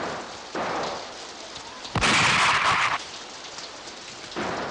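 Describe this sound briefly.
Storm sound: a steady rain hiss broken by five sudden thunder cracks.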